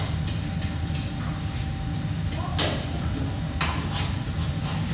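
Working kitchen: a steady low mechanical drone, with four sharp metallic clatters of stainless-steel bowls and utensils, the loudest about three seconds in.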